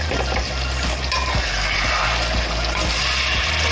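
A wooden spatula stirring pork and vegetables in a thick sauce in a stone-coated wok, over a steady sizzle of the simmering pinakbet. A few sharp clicks come from the spatula striking the pan.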